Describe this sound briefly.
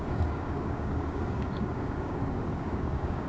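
Steady low engine and road noise heard inside a vehicle's cabin while driving.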